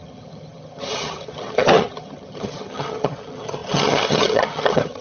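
Hands rummaging in a cardboard shipping box packed with crumpled paper: paper rustling and cardboard handling starting about a second in, with a sharp knock about two seconds in and a few lighter knocks later.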